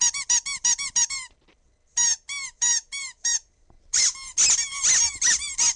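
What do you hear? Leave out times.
Rubber squeaky toy squeaked over and over, with its pitch wobbling up and down.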